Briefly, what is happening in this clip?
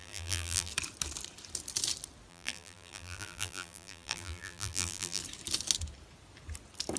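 Snap-off utility knife blade cutting and shaving a block of dry soap: a dense, irregular run of crisp, crackling cuts as flakes break off and crumble.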